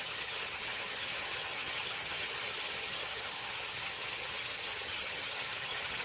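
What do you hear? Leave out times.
Steady rushing water, with a constant high-pitched hiss over it that does not let up.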